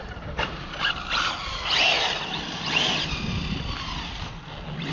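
Traxxas Rally RC car driving, its brushless motor on a Castle Mamba ESC whining up and down in pitch as the throttle is worked, over a steady hiss.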